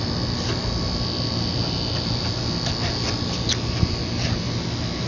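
Insects buzzing in a steady, high, even tone over a low rumble, with a few faint clicks around the middle.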